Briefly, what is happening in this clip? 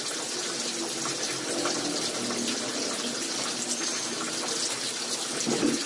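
Coloured pencils scratching on paper as an area is shaded: a steady rubbing hiss made of many small strokes.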